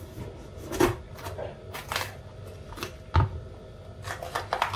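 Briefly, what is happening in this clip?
Kitchen knife cutting bell peppers on a plastic cutting board: scattered knocks of the blade on the board.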